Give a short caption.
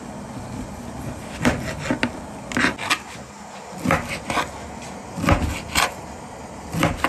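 Kitchen knife cutting dry sausage on a cutting board: about a dozen irregular sharp knocks of the blade striking the board, some in quick pairs.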